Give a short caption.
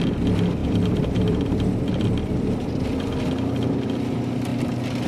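Car driving at highway speed, heard from inside the cabin: a steady engine drone with tyre and wind noise.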